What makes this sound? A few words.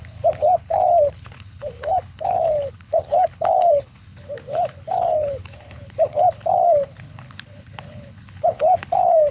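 dove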